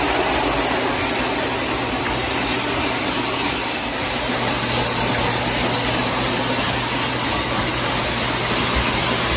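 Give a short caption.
1934 Lionel tinplate electric work train running on three-rail track.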